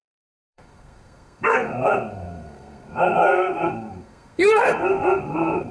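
Siberian husky howling in a 'talking' way: two short sharp barks a little under two seconds in, then two longer drawn-out calls that bend in pitch.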